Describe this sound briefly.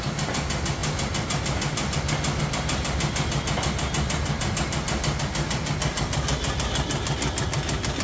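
A 9-inch electric tobacco (khaini) cutting machine running steadily, its motor-driven crank working the cutting blade in a fast, even, repeated chopping clatter over a low motor hum as dried tobacco leaves are fed through.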